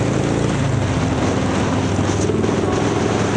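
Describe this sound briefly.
A vehicle engine running, its pitch shifting up and down, over a steady rushing noise.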